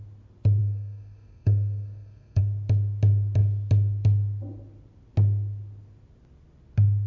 Sound effects > Objects / House appliances
Tapping finger in a Listerine plastic bottle, resulting into some nice bass tones. Recorded with Zoom H2.